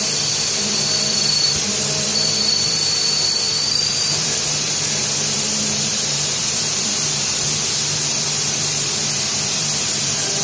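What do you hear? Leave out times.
CNC lathe drilling steel with a U drill: a steady hiss of coolant spray and cutting over the low hum of the running spindle.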